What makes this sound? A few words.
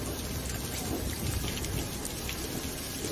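rain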